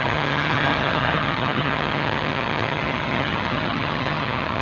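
Steady outdoor road-traffic noise, with low irregular gusts of wind buffeting the phone's microphone.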